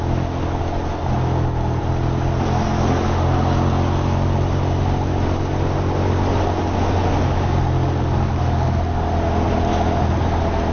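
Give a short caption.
A 2006 Ducati Monster 620's air-cooled L-twin engine running steadily at cruising speed, heard from the rider's seat. Its pitch dips and rises slightly a few times as the throttle changes.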